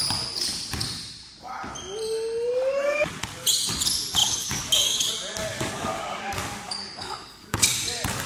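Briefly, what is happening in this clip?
A basketball dribbled on a hardwood gym floor, a run of sharp bounces with sneakers squeaking in between, echoing in a large hall.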